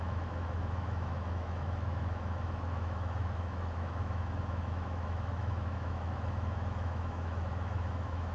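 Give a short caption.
Heavy truck's diesel engine idling with a steady low hum that pulses slightly.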